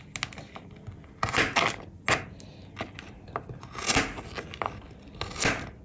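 Kitchen knife cutting garlic cloves on a cutting board: a few scattered, irregular knocks with small ticks and light papery rustling between them.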